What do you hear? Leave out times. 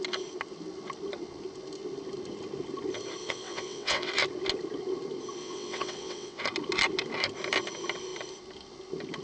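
Underwater recording of a scuba diver breathing through a regulator.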